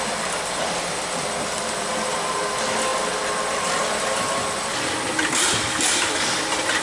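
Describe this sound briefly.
Peach sorting line running, with a steady mechanical hum and conveyor rattle.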